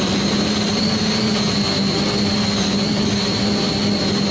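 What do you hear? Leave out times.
Small multirotor drone's motors and propellers running steadily, a hum with a high whine that wavers slightly in pitch.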